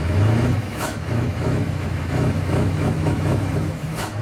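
Heavy truck diesel engine running steadily with a deep, slightly pulsing note, broken by three brief sharp sounds: one at the start, one about a second in and one near the end.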